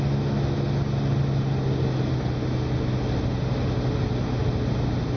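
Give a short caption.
Seamax light amphibious aircraft's piston engine and propeller droning steadily in flight, heard from inside the cockpit.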